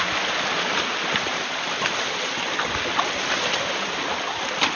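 Shallow forest stream running over rocks, a steady rush, with scattered clicks and splashes of footsteps wading through it and one sharper knock near the end.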